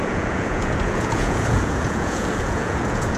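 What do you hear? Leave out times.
Steady rush of a whitewater river, with wind noise on the microphone.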